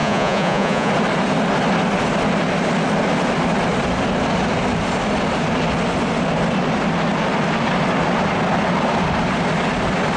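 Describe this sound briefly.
A freight train passes behind a pair of Czech 'laminátka' electric locomotives.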